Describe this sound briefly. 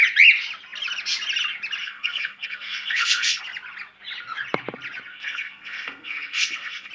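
Cockatiels calling: many overlapping squawks and chirps, the flock chatter used to stimulate cockatiels to breed.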